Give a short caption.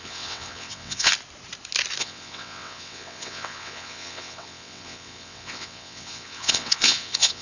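Dry wooden sticks being laid one at a time across a stick frame, giving sharp clicks and snaps as they knock against each other.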